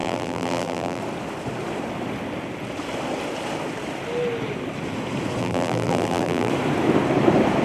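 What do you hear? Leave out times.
Ocean surf: waves washing in and breaking.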